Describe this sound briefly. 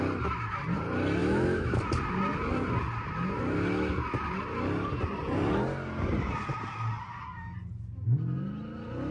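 Muscle car's V8 engine heard from inside the cabin, revving up and down repeatedly under hard driving.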